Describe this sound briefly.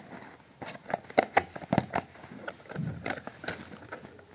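Small paperboard retail box being opened by hand.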